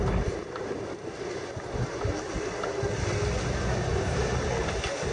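Large motor boat's engine running as the boat manoeuvres slowly into its berth, with wind buffeting the microphone.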